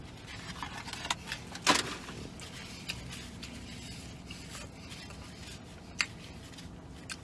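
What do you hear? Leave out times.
A man's few short, breathy gasps as he feels sick, over a low steady hum in a car cabin.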